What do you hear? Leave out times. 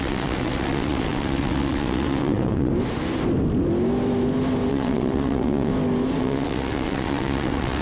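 UMP dirt modified's V8 racing engine heard on board at speed on a dirt oval, its pitch rising and falling as the throttle comes on and off.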